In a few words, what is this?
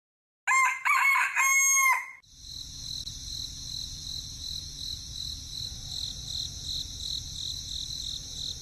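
rooster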